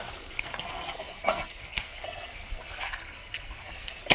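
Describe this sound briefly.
Legs and hands sloshing and splashing through thick mud and shallow water in a drained pond, in irregular bursts, with a few sharp knocks.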